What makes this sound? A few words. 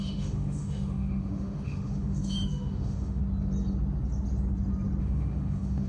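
bird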